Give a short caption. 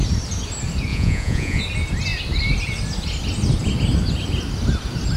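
Small birds chirping and singing in many short, overlapping calls.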